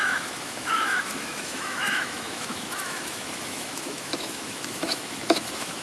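Four short animal calls about a second apart, followed by a few light knocks as a lamb noses at a black plastic feed tub.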